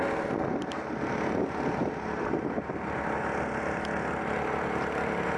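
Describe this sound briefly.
An engine running steadily at a constant speed, a hum of unchanging tones without a break.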